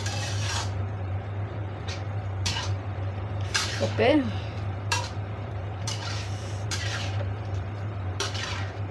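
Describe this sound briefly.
Slotted metal spatula scraping and clanking against a wok while stirring a thick, saucy stir-fry, in irregular strokes, over a steady low hum.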